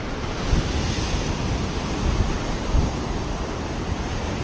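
Ocean surf breaking and washing up the beach, with wind buffeting the microphone in a steady, uneven low rumble.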